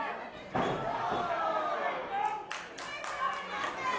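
A single heavy thud of a body hitting the wrestling ring about three quarters of a second in, followed by crowd members shouting in reaction, with a few sharp claps near the end.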